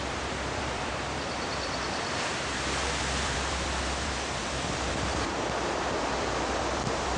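Steady rushing outdoor background noise with no distinct source. A faint high trill comes about one and a half seconds in, and a soft click near the end.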